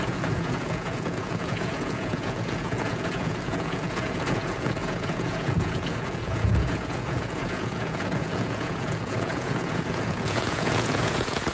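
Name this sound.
rain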